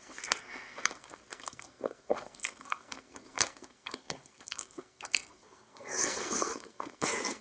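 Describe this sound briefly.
Close-miked eating of tteokbokki: chewing fish cakes and rice cakes coated in spicy sauce, with many small mouth clicks and smacks.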